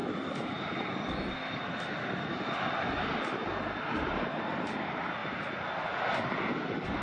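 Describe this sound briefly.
A Cessna Citation Latitude business jet's twin Pratt & Whitney PW306D turbofans at high power on the takeoff roll: a loud, steady rushing jet noise.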